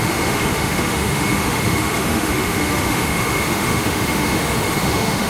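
Steady cabin noise of a McDonnell Douglas MD-90 airliner on approach: the drone of its tail-mounted turbofan engines and the rush of air past the fuselage, with a thin, steady high whine.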